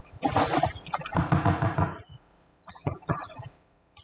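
Wooden spoon knocking and scraping against a stone-coated frying pan while stirring a thick adobo sauce, a quick run of knocks with one sharp strike about one and a half seconds in. Near the end, two more knocks as the spoon is set down across the pan.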